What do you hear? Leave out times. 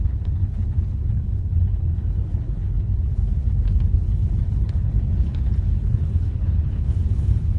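Low rumble of a car driving slowly over a snow-covered road, heard from inside the cabin.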